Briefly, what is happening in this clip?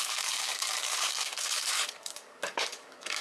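Thin clear plastic bag around plastic model-kit runners crinkling as it is handled, in two spells.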